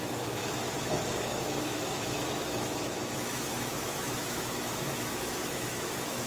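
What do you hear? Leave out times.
Top-loading washing machine running, its tub turning the wet laundry: a steady motor hum with water noise.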